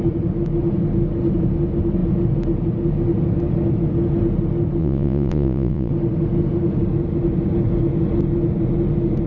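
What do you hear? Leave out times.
Claas Lexion combine harvester working, heard from inside the cab.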